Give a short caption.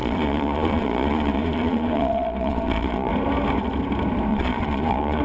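TANA Shark 440DT mobile waste shredder running steadily under load as it shreds scrap tires: a continuous diesel-engine and shredding-rotor machine noise.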